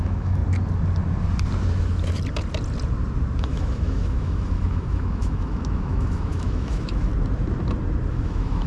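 Steady low outdoor rumble with scattered small clicks and taps from hands handling a fishing hook and line.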